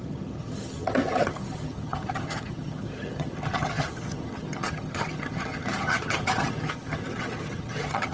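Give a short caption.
VHS cassettes and a cardboard sleeve being handled: scattered plastic clicks and taps with light rubbing.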